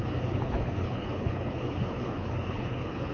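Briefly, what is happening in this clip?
A steady low engine rumble with a rushing hiss over it.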